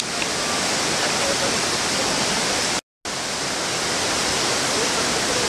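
Steady rushing water noise, an even hiss spread across the whole range, with no rhythm or pitch to it. It cuts out completely for a moment about three seconds in.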